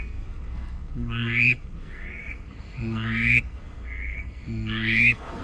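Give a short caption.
Hunter's duck call blown as mallard hen quacks.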